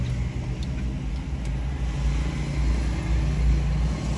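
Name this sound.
car engine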